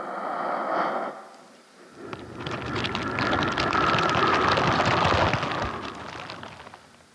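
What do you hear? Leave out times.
Crackling, rustling noise that comes in four swells.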